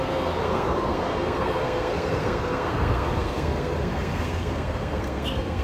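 Wind noise on the microphone and tyre rumble from a road bike rolling slowly over concrete, with a faint steady hum underneath. A brief high click near the end.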